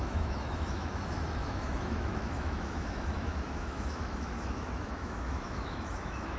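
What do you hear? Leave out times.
An elevated subway train rumbling along a steel el structure overhead and slowly fading as it moves away, leaving the steady noise of street traffic.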